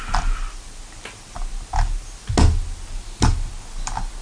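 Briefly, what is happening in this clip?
Computer mouse clicking, about nine short clicks at an irregular pace as points of a drawing are picked.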